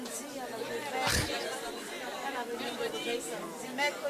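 Low murmur of several people talking over one another in a room, with a single short knock about one and a half seconds in.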